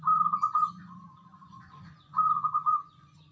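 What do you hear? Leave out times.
Caged zebra dove (perkutut) cooing.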